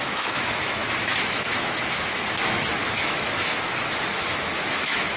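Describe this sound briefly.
Rain laden with volcanic ash and sand falling: a steady hiss with scattered, irregular louder taps of drops and grit striking nearby surfaces.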